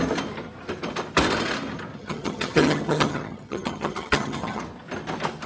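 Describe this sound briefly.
Tracked excavator's diesel engine running under repeated heavy thuds and clattering as its bucket pounds and drops broken concrete and rubble.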